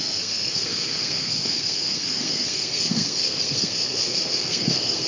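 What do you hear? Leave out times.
Steady high chirring of crickets.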